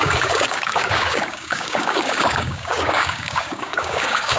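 Footsteps splashing through shallow river water and onto wet ground, a rough wash of splashes that swells and dips about once a second.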